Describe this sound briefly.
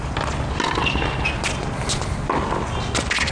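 Tennis rally on a hard court.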